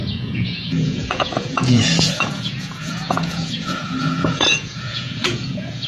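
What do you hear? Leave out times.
Metal clinks and knocks as a brake master cylinder and hand tools are handled and set down.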